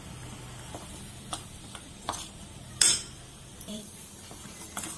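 Metal spoon stirring chopped compound chocolate in a steel bowl over a double boiler as the pieces begin to melt, with a few clicks and scrapes of the spoon against the bowl, the loudest about three seconds in.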